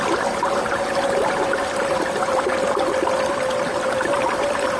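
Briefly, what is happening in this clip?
Shallow spring-fed stream babbling and gurgling over rocks, a steady flow with many small bubbling splashes. A steady mid-pitched tone runs underneath the water noise.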